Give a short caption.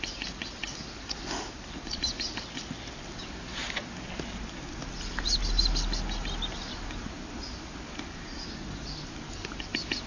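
Short high chirps and fast chattering trills of small birds, over a steady faint hiss.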